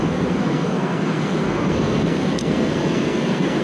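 Steady rush of river water pouring over a low mill dam, with a single light click about two and a half seconds in.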